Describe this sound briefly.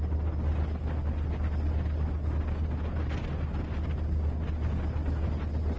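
A diesel-hauled passenger train running at close range: a loud steady low engine hum under rolling wheel and carriage noise.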